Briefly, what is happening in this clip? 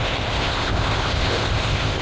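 Small sea waves washing and breaking against a rock shelf, a steady rushing wash, with a low wind rumble on the microphone.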